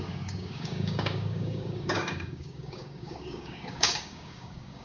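Small clicks and taps of tools and a laptop mainboard being handled on a workbench, with a sharper knock about four seconds in, over a steady low hum.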